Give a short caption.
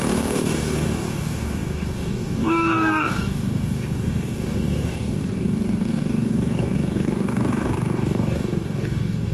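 Cattle mooing: long, low calls that swell and fade.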